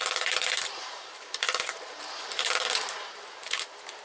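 Tarot cards being handled and laid out on a cloth-covered table: four short bursts of rapid papery clicking as cards are flicked off the deck and set down. The longest burst is at the start.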